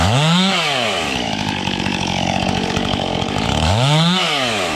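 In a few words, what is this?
chainsaw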